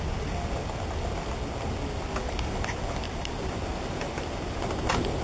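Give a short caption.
Outdoor ambience before a thunderstorm: a steady low rumble and hiss.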